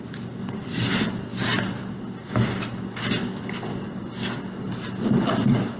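Pages of a thick hardback book being flipped, a string of short papery rustles, with louder rustles and a couple of soft knocks of the book being handled shortly before the end.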